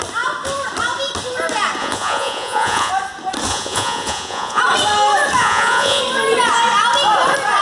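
Children playing ball in a gym hall: balls bouncing and thudding on the court floor among children's shouting and chatter. The voices grow louder and busier about four and a half seconds in.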